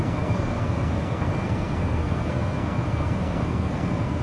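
Steady, loud background noise with no speech: a low rumbling hiss with a faint, steady high-pitched whine running under it, like a fan or air-conditioning unit close to the microphone.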